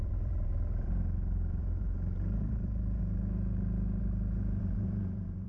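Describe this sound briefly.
Engine of an old Honda off-road vehicle running under way, its pitch rising and falling with the throttle a few times.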